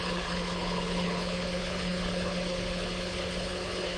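NutriBullet blender running steadily, its motor giving a steady hum under a loud rushing whir as it blends frozen fruit and greens with water and yogurt.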